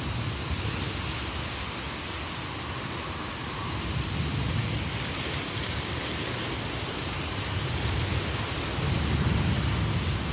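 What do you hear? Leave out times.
Heavy rain falling steadily.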